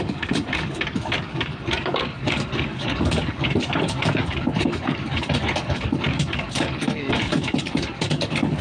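A freshly landed queenfish thrashing in a wooden boat's fish hold, its body and tail slapping the planks in rapid, irregular knocks, several a second.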